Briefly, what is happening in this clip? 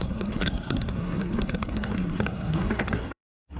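Bicycle rolling over a rough gravel road, its tyres crunching on loose stones and the bike rattling, with many small clicks.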